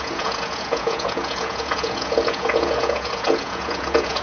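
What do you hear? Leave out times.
Steady rain falling on a wet tiled roof, with water running and many small drips ticking.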